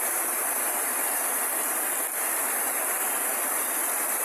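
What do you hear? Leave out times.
Heavy rain falling steadily on leaves and grass: a loud, even hiss of dense pattering that doesn't let up.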